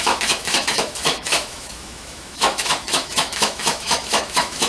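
A deck of oracle cards being shuffled by hand: a quick run of card slaps, about four or five a second, that stops about one and a half seconds in and starts again a second later.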